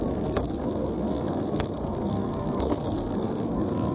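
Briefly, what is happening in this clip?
Steady rush of wind buffeting an action camera's microphone on a road bicycle descending at about 50–60 km/h.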